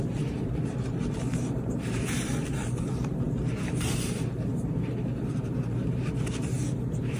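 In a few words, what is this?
needle and yarn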